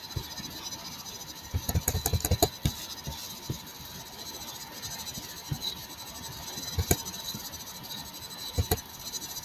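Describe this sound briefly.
Scattered single clicks of a computer mouse.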